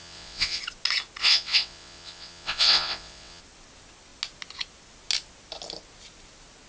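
Long nail tips clicking and scraping against a small glass jar and its screw cap as the jar is handled and opened: a scattered run of sharp clicks and short scrapes, the loudest about three seconds in.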